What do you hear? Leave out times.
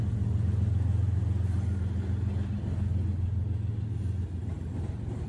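Freight train passing close by: autorack cars rolling past with a steady rumble and rail noise over the low drone of its diesel locomotives pulling away.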